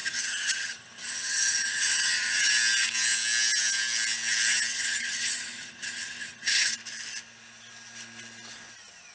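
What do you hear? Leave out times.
A handheld power tool.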